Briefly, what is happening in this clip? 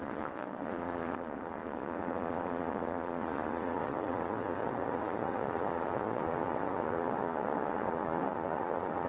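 A car driving on a road, heard from a camera mounted on its roof.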